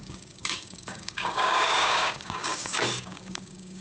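Hands handling small parts on a wooden tabletop: a few light clicks, then a rustling scrape lasting about a second and a half, ending in a short sharper hiss.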